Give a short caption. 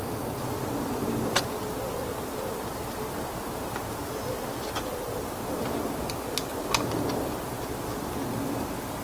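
Steady background hiss with a few faint, sharp clicks from fingers pressing and pinning a foam-board model as its glued side is adjusted.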